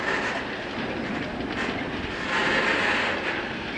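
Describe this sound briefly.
Freight train of rail tank cars rolling past close by.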